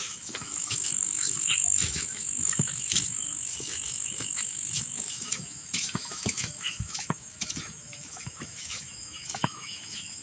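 Footsteps on a dirt path, brushing through grass, over a steady high-pitched insect trill.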